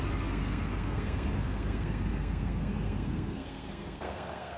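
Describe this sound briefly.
Mercedes-Benz 1626 coach's diesel engine running, heard under a loud, rushing noise with a strong low rumble.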